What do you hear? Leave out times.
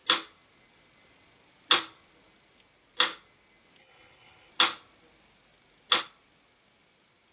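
Mechanical pendulum metronome ticking slowly at 40 beats a minute.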